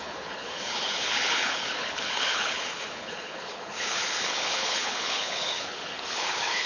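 Freight train cars rolling past on steel rails: a loud, noisy rush that swells and eases every second or two, with faint wheel squeal.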